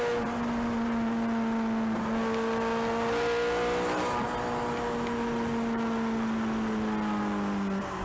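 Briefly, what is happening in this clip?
Ferrari 430 Scuderia's naturally aspirated 4.3-litre V8 running hard at high Autobahn speed, heard from inside the cabin. The loud engine note drifts slowly in pitch and jumps abruptly up or down several times as gears are changed.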